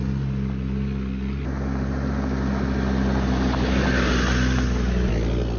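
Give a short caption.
Land Rover Defender 90 Td5's five-cylinder turbodiesel engine running as it drives along a dirt track, with a low steady engine note. The engine sound changes abruptly several times as different shots are cut together.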